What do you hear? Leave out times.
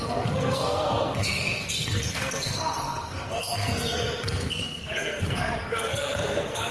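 Basketball bouncing and thudding on a wooden sports-hall floor at irregular intervals during play, with players' voices calling out, all echoing in the large hall.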